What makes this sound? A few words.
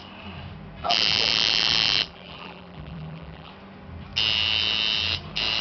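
tattoo machine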